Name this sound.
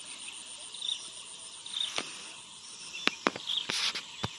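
clicks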